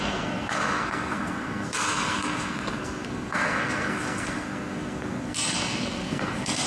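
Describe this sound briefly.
Badminton rackets striking a shuttlecock in a drill rally.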